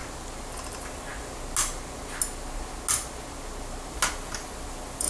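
Three faint computer mouse clicks, a second or so apart, over a faint steady hum.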